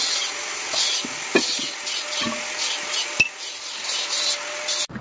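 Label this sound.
metalworking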